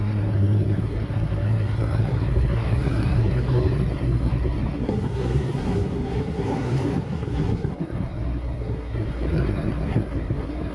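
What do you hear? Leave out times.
Engine of an open-sided utility vehicle running steadily as it drives along, with wind noise on the microphone.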